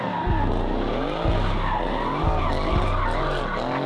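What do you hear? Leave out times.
Sports car doing donuts: the engine revs up and down over and over while the tyres squeal and skid on the pavement.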